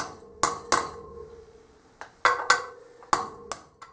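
Hammer blows on a socket driving a new wheel bearing into a dirt bike's front wheel hub: about ten sharp metallic strikes, mostly in pairs, each ringing briefly, with a pause of about a second midway.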